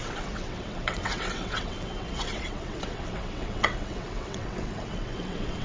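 Mutton liver pieces being mixed in a spice marinade in a steel bowl: soft squishing with a few light clinks against the bowl, and a louder thump near the end.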